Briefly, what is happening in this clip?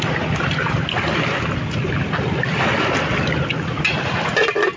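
Wind buffeting the microphone on an open rocky shore, with sea washing against the rocks.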